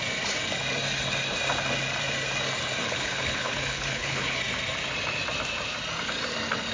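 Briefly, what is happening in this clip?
Element RC Enduro Sendero 1/10-scale trail truck driving over grass: its electric motor and geared drivetrain whine, rising and falling with the throttle, over a rustle of tyres through the lawn.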